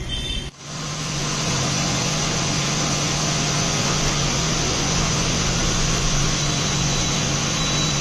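A steady machine hum with a constant low drone and an even hiss over it, starting after a short break about half a second in.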